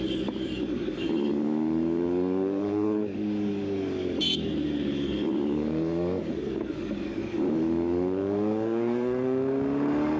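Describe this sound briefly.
Motorcycle engine running in fifth gear at road speed, the throttle rolled off and opened again several times so the engine note falls and climbs repeatedly.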